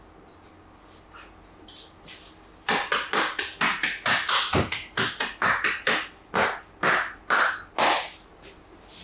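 Hands striking a person's legs in a percussive massage. The blows are sharp and rhythmic, about three or four a second, starting about two and a half seconds in, then four louder, slower strikes near the end.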